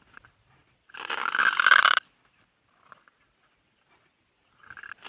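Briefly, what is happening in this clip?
Reed pen (qalam) scratching across paper as ink strokes are drawn: several separate strokes.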